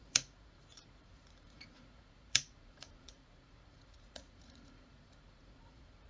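Lock-picking clicks from a hook pick and tension wrench working the pin tumblers of an American Lock 1100 series padlock: two sharp metallic clicks about a second and two seconds in, with fainter ticks between and after.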